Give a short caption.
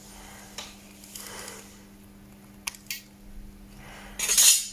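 Small repair tools clicking, tapping and scraping against a smartphone's parts during screen-replacement work.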